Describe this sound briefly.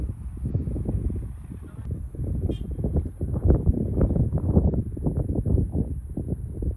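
Wind buffeting an outdoor microphone, a gusty low rumble that rises and falls in strength, over a faint steady high hiss.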